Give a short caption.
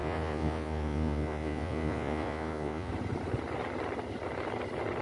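Steady engine and road rumble from a vehicle moving along a road, with wind buffeting the microphone.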